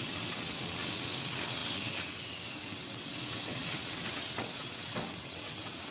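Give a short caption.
Steady hiss of machinery running in a woodworking factory, with scattered light knocks of solid-wood strips being laid and tapped into place on the machine's feed table.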